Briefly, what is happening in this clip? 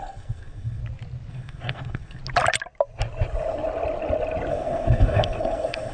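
Muffled underwater sound of scuba regulators: exhaled air bubbling and gurgling in steady swells that rise and fall, with three sharp knocks or clicks.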